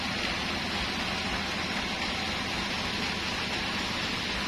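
Sawmill machinery running steadily: a continuous mechanical drone with a low rumble and a broad hiss.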